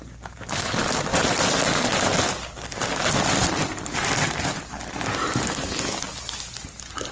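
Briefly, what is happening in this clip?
Airedale Terrier bitch panting in labour while whelping, with rustling of the bedding sheets under her.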